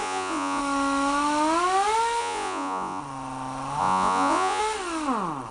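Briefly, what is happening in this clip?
Earthquake XT 1/2-inch composite air impact wrench running free with nothing on its anvil, its trigger feathered so the air motor's whine rises and falls with trigger pressure.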